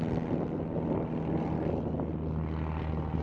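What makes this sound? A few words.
airplane engine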